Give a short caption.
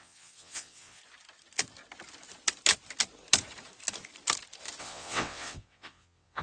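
Dry birch bark being peeled and torn from a fallen birch tree: irregular sharp cracks and snaps over a light rustle.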